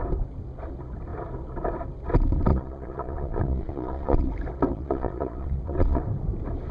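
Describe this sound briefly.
Shallow ocean water sloshing and slapping right at the microphone at the water's surface, muffled, with irregular splashes.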